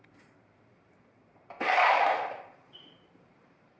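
A single loud, sudden noise about two seconds in that dies away over about a second, followed by a brief faint high-pitched squeak.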